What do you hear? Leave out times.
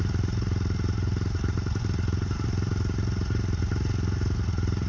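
Two-stroke engine of a Kawasaki KDX220 dirt bike running at low, steady revs, with no blips of the throttle.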